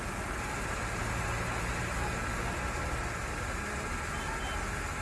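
A vehicle engine idling steadily, a continuous low hum.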